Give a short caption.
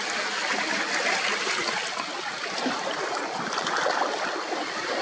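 Small waves lapping and trickling among shoreline rocks, a steady irregular wash of water.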